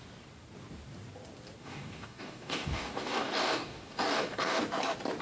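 A Spyderco knife's VG-10 blade slicing through duct tape and cardboard on a taped box: a series of short rasping strokes that start about one and a half seconds in and grow louder toward the end.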